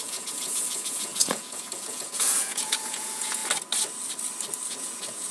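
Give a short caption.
Desktop printer printing a page: its mechanism runs with a fast, even chatter over a steady whine, with a few sharp clicks from the paper feed.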